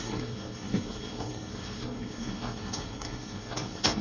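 Steady low mechanical hum of several even tones inside a steel compartment, with a soft knock about a second in and a few faint ticks.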